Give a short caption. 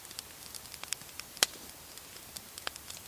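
Wood fire crackling, with irregular sharp snaps and pops.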